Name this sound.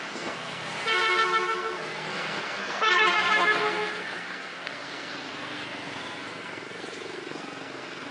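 vehicle horn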